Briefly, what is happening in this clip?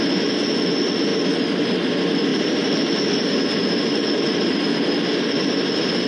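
Van's RV-12's Rotax 912 flat-four engine and propeller running steadily, heard from inside the cockpit as a dense drone with a thin, steady high whine above it.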